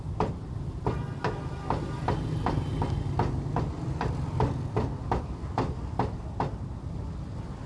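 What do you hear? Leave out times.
Heavy cleaver chopping cooked meat on a thick wooden chopping block.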